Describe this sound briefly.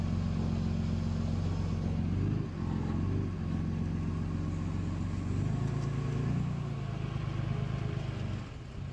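Diesel engine of heavy earthmoving machinery running.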